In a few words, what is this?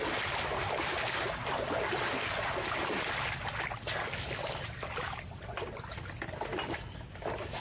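water splashing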